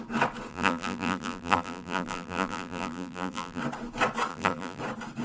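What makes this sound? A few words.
scratch stick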